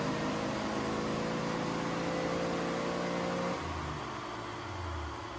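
Dodge M37's original flathead straight-six pulling under load on a chassis dyno, its pitch climbing slowly as the revs rise. About three and a half seconds in, the throttle comes off and the engine drops back to a lower rumble. By the owner's account the ignition is not firing consistently and the engine could use a tune-up.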